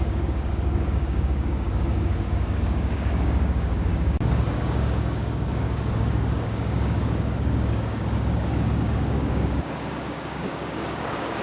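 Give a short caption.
Wind buffeting the microphone and sea water rushing past a moving sport-fishing boat.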